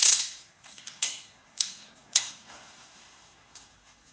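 Bugaboo Fox stroller's handlebar and seat being adjusted into position. A loud mechanical click with a short rattle comes first, then three sharp clicks a little over half a second apart, and a few fainter clicks near the end.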